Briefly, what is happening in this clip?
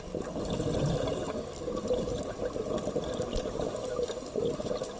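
Scuba diver breathing through a regulator underwater.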